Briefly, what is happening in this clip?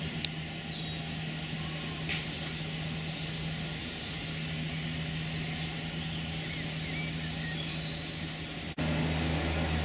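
Urban garden ambience.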